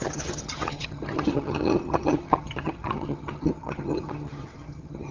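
A person biting into and chewing a smoked chicken wing drumette: irregular small crunches and wet mouth clicks.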